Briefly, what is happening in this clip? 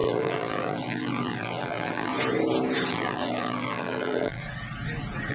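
Heavy truck engine running steadily with an even droning pitch that swells and eases slowly, as the crane tow truck hoists the load.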